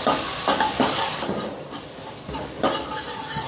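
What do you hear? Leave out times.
Crushed ginger, green chillies and garam masala sizzling in a little hot oil in a non-stick kadhai, being sautéed. A spoon stirs them, scraping and knocking against the pan at irregular intervals over the steady sizzle.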